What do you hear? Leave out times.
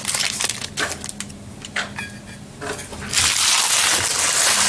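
Trading card pack wrappers being torn open and crinkled by hand, in a run of irregular crackles.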